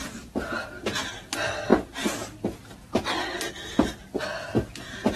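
A person panting from hard exercise, under soft thuds about twice a second of sneakers and hands landing on a carpeted floor during a squat-and-jump move.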